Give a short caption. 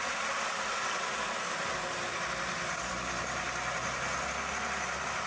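Engine of an old heavy truck loaded with logs, working through deep mud.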